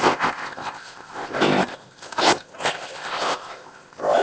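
Plastic zip-lock baggies crinkling and the nylon fabric of a 5.11 Rush 12 backpack rustling as the first-aid bags are stuffed into its small top pocket and the pocket is zipped shut, in irregular bursts.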